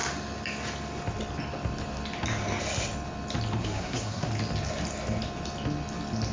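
Metal tongs and chopsticks stirring and lifting noodles in thick black bean sauce: wet, sticky mixing sounds with repeated clicks of metal against the dish.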